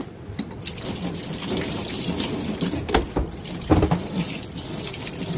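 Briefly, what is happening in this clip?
Tap water running into a stainless steel sink as a cutting board is rinsed under it, with a few knocks of the board against the sink.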